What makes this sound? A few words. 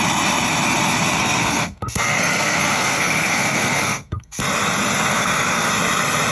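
gas torch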